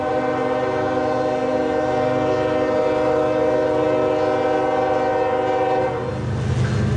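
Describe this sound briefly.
Diesel locomotive sounding its air horn.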